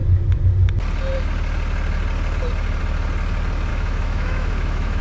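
Low rumble of a boat's engine heard inside the cabin, cut off about half a second in by the steady low hum of a vehicle's engine running.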